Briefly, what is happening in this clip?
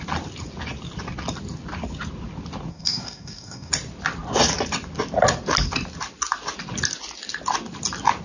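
Close-miked chewing and biting of spicy braised ox feet, with irregular wet mouth clicks and crunchy snaps.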